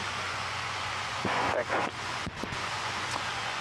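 Steady drone of a Cessna 172G's engine and propeller inside the cabin, running at reduced power for the descent with carburettor heat on. A few brief faint voice fragments come through about one and a half seconds in, and there is a single sharp click about two and a half seconds in.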